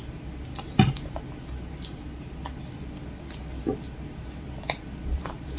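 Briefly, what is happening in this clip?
Homemade slime being kneaded, folded and stretched by hand: soft sticky clicks and squelches.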